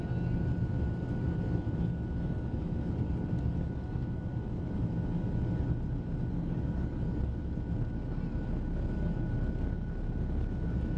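Jet airliner heard from inside the cabin while it moves on the ground: a steady low rumble of engines and rolling wheels, with a thin steady whine above it.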